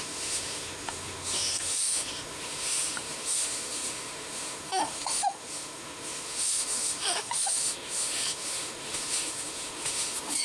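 Newborn baby hiccuping: short, sudden hiccups a few seconds apart, with brief fussy whimpers near the end.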